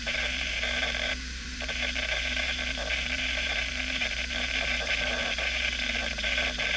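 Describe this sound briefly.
Fujitsu MBA3300RC 15,000 rpm SAS hard drive spinning with a steady hum and whine, its heads seeking rapidly and almost without pause in a dense, loud chatter of seek noise as it loads the operating system during boot.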